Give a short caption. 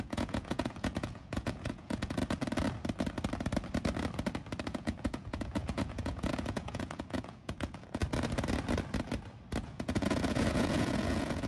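Aerial fireworks bursting in a rapid, continuous barrage of bangs.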